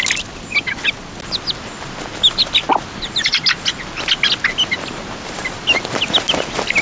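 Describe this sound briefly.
A flock of hens with young chicks clucking and cheeping while dust bathing, with many short scratchy rustles in loose dirt among the calls.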